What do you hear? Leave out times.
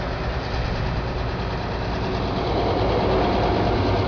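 Military trucks in a convoy driving past one after another, their engines running steadily, the sound swelling and fading as each vehicle goes by.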